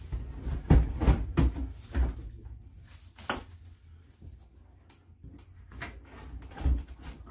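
Scattered knocks and clunks of a window air conditioner's plastic casing and side panel bumping against the window frame as it is pushed and shifted into place. A cluster of knocks comes about half a second in and more come later, over a low hum.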